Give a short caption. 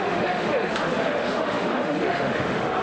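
Crowd chatter: many voices talking over one another at a steady level.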